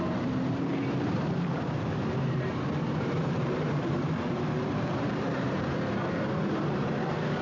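A pack of F1 stock cars racing together, many V8 engines running loud at once, their pitches rising and falling as the cars accelerate and lift.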